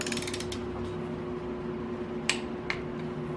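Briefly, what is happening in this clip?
Ratcheting torque wrench on intake manifold bolts.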